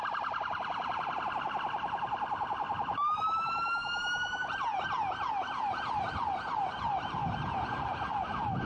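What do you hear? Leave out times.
Police car siren cycling through its tones: a very fast warble.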